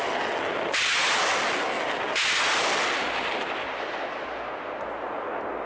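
BM-27 Uragan multiple rocket launcher firing a volley of 220 mm rockets: each launch is a sudden loud rushing blast. Fresh launches come about a second in and about two and a half seconds in, then the roar of the departing rockets slowly fades.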